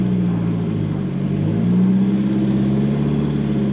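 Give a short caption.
Toyota Hilux engine revving up and down under load as the ute strains in a deep mud rut, its pitch rising and falling several times.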